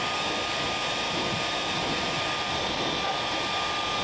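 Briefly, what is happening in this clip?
Hand-held hair dryer running steadily with a whine over its rushing air.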